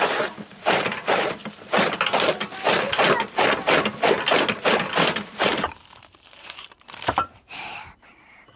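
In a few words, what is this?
dry leaves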